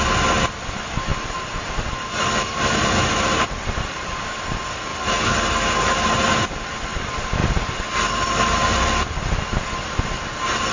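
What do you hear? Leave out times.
Sawmill band saw cutting lengthwise through a large log: a steady high-pitched hiss and whine of the blade in the wood.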